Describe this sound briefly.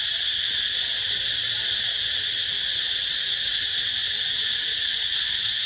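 Steady high-pitched insect chorus, a continuous buzzing trill that neither rises nor falls.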